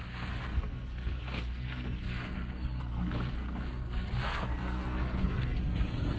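Watersnake electric motor driving a kayak at top speed, a steady low hum under the rush and splash of chop against the hull, with a louder splash about four and a half seconds in.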